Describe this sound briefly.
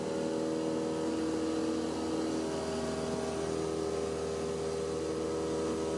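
Single-engine propeller light aircraft's piston engine and propeller at full takeoff power, heard from the cockpit as a loud, steady drone.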